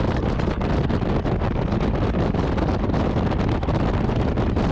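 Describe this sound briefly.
Wind rushing over the microphone of a Honda Gold Wing motorcycle cruising at motorway speed, with a steady low rumble of engine and road noise beneath. The sound is loud and unchanging throughout.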